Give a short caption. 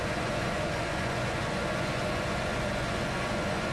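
Steady drone of running engine-room machinery: an even mechanical noise with several fixed hums, unchanging throughout, with no tool knocks or clinks standing out.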